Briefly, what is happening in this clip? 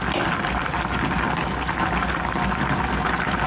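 Stainless steel pot of saluyot and mixed vegetables bubbling steadily on a gas stove while a ladle stirs it, with a few sharp clinks of metal against the pot.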